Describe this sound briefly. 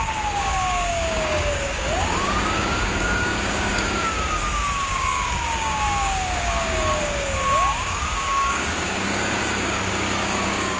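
Fire engine siren wailing: each cycle rises quickly.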